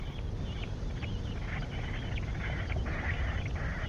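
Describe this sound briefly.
Nestlings begging with faint, repeated high cheeps as a parent bird feeds them at the nest.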